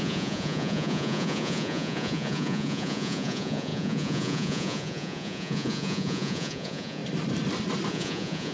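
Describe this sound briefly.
Coal train's gondola cars rolling past at close range: a steady rumble of steel wheels on rail, with repeated clicks as the wheels cross rail joints.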